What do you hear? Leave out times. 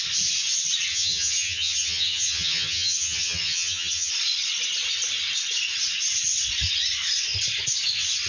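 A flock of budgerigars chattering and chirping together in a continuous high din, with scattered low knocks from handling close to the microphone.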